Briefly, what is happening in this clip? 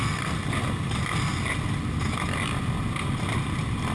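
Many sport quad (ATV) engines idling together, a steady low rumble.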